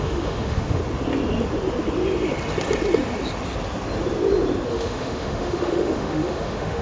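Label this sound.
pigeon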